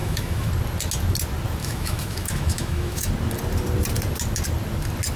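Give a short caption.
Irregular sharp little clicks and snaps of a Nikon Coolpix AW110 camera's plastic body and internal parts being handled and pried apart by hand.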